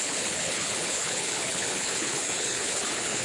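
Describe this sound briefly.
Steady, even rush of water flowing over the rocks of a mountain stream and waterfall.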